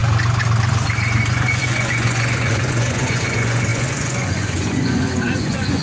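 Steady low hum of an idling truck engine under the overlapping chatter of a market crowd, with a faint high whine for a couple of seconds about half a second in.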